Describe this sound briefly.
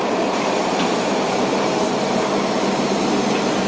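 Deutsche Reichsbahn class 50.35 steam locomotive 50 3646-2 running in slowly with a freight train: a steady rumble of engine and wheels that grows louder as it comes near.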